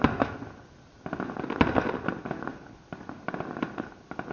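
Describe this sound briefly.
Aerial fireworks shells bursting overhead one after another at an uneven pace: sharp bangs and booms with crackling between them.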